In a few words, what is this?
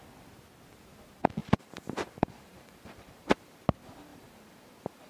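screen tap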